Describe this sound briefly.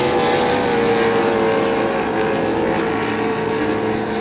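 Supercharged 6-litre race boat engines running flat out at racing speed: a loud, steady engine drone of several stacked tones whose pitch drifts slightly as the boats pass.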